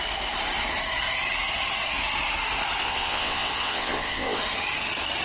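Small electric motors and gears of toy radio-controlled cars running steadily, a continuous high whine.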